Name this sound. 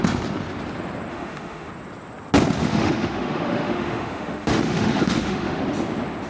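firework cake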